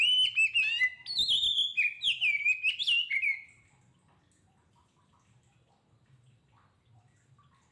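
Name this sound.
magpie-robin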